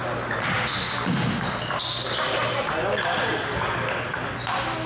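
Background chatter in a table tennis hall, with scattered sharp clicks of ping-pong balls striking paddles and tables.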